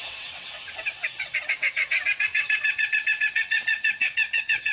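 Green junglefowl hen calling from a cage: a rapid run of short, high paired notes, about eight a second, that starts about a second in, builds to its loudest in the middle and eases off.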